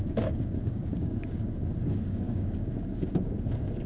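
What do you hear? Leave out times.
A car driving, heard from inside the cabin: a steady low rumble of engine and road noise, with a few sharp ticks now and then.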